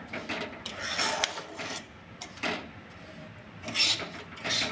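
A spatula scraping and stirring broken wheat (dalia) around a nonstick kadai, a run of irregular raspy scrapes. The grains are being roasted in ghee.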